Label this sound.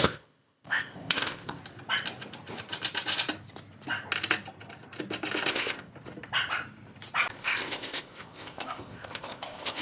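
nail gun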